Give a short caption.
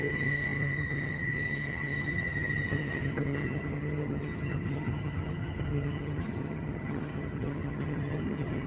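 Kawasaki R160B subway train running through the tunnel.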